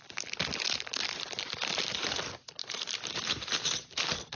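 Plastic packaging of spare keyboard keycaps crinkling and crackling in irregular bursts as it is handled and pulled open, loudest about a second in.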